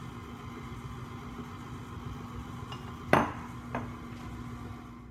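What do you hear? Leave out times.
Electric stand mixer running steadily with a hum.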